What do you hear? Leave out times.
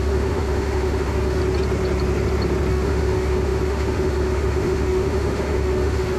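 IMT 539 tractor's three-cylinder diesel engine running steadily as the tractor drives across the field, heard from inside the cab, with a steady whine over the engine's drone.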